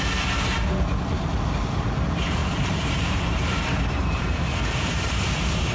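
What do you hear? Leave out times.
Steam traction engines powering a sawmill, with a steady low machinery rumble throughout.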